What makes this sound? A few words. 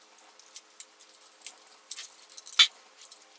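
electric screwdriver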